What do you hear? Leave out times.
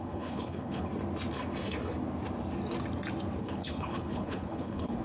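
Noodles in broth being slurped and chewed, with several short, wet slurps over a steady low background noise.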